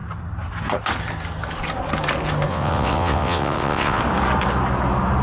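A steady low mechanical hum that grows louder about one and a half seconds in, with a few sharp clicks, two of them close together about half a second in.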